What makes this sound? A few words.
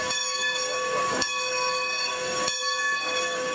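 steam locomotive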